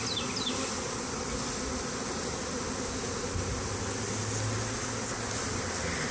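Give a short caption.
A honey bee swarm buzzing steadily all around.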